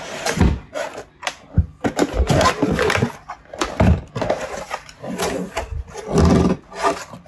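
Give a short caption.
Plastic wrap crinkling and corrugated cardboard packaging being handled as a wrapped laptop is lifted out of its box, with irregular rustling and scattered knocks and scrapes of cardboard.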